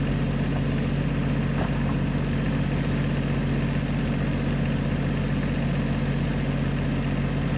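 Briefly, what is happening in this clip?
Compact utility tractor's engine idling steadily at a constant pitch.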